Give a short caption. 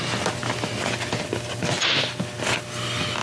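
Small hammer tapping clinching nails through the leather of a purse gusset.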